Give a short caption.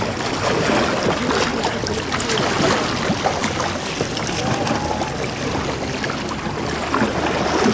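Kayak paddles splashing in open lake water, with faint voices in the background.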